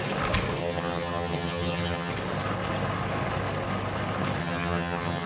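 Pork in a thin sauce bubbling steadily at a simmer in a nonstick wok, with a light utensil tap about half a second in.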